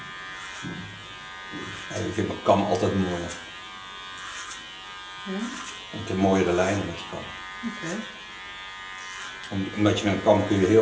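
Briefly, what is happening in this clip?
Electric hair clipper running with a steady buzz, cutting short hair over a comb in repeated short passes.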